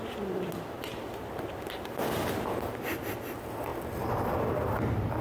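Harlequin macaw's feet clicking and scraping on a hardwood floor as it walks, with a few sharp ticks. Near the end there is a louder, short scraping rustle as its beak comes up against the phone.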